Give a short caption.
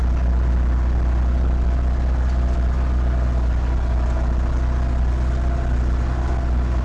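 Zetor 7011 tractor's four-cylinder diesel engine running steadily at low speed while driving, heard from inside the cab as a deep, even hum.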